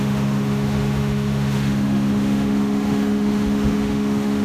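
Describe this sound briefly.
Outboard motor of a small inflatable boat running steadily at speed, a constant drone over the rush of wind and water.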